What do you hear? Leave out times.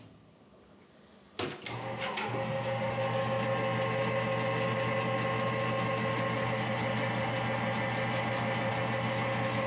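A trash compactor's pull-out drawer is pushed shut with a few knocks.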